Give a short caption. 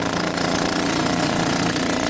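Kolm EZ65 model aircraft engine running on a test stand with its propeller spinning, on its first run.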